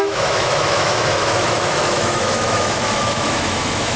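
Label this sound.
freight train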